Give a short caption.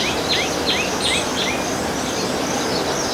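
Birds calling in repeated bursts of quick, short chattering notes, over a steady run of evenly repeated high insect chirps and a constant background hiss.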